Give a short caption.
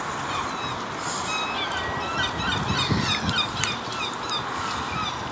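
Waterfowl calling.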